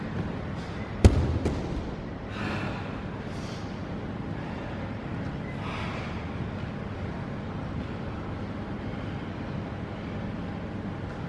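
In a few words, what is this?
footsteps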